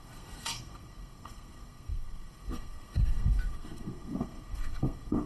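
Light handling noise of a bent piece of thin sheet steel being worked by hand: a sharp click about half a second in, then scattered low knocks and small clicks.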